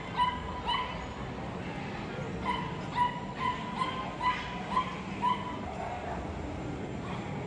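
A dog barking in short, high-pitched yips: about three near the start, then a quicker run of about seven between two and a half and five and a half seconds in, over the steady murmur of a crowded hall.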